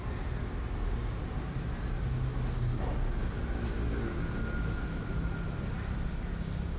龍陣一號公園, Da’an Dist., Taipei City - in the Park
Morning in the park, Construction Sound